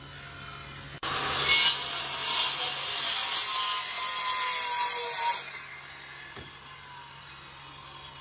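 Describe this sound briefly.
Makita circular saw cutting along a wooden board, in two loud stretches.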